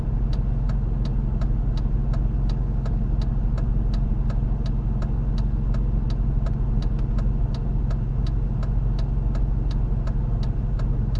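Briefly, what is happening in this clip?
Car heard from inside the cabin.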